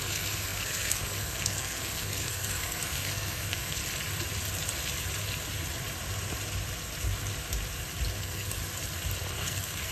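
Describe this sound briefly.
Chicken drumsticks and onions sizzling faintly in oil in a tagine pan, a steady frying hiss with a few light clicks.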